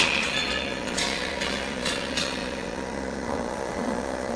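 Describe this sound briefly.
Angle-bar roller bending machine running with a steady hum while a steel angle bar is worked through its rollers, giving sharp metal clanks that ring on.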